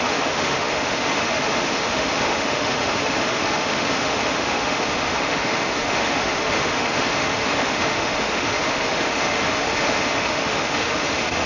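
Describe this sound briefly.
Portable band sawmill's engine running steadily.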